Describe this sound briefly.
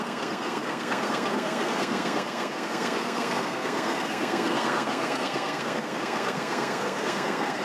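Passenger train coach running at speed: a steady rumble and rattle of wheels on the rails with rail-joint clatter, heard from an open coach window or door.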